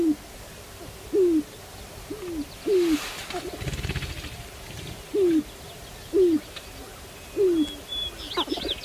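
Male sharp-tailed grouse cooing on a lek: a low, falling hoot repeated about once a second, about eight times. A short rattling burst comes about three and a half seconds in, and short high-pitched calls join near the end.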